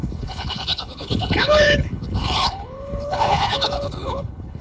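Pygmy goats bleating, a few separate calls, the loudest about one and a half seconds in; they are calling to be fed.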